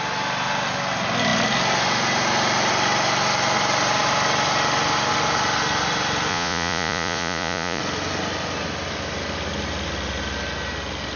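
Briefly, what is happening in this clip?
Ride-on triplex reel mower running steadily as it cuts, its engine and spinning reels heard together.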